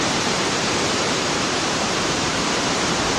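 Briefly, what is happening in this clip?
Fast, high river water rushing and churning through whitewater at the piers of a stone bridge, a steady even rush.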